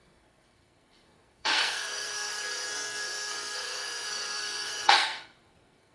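An electric hoist motor runs steadily for about three and a half seconds, starting and stopping abruptly, as it lifts the tractor engine on its chain.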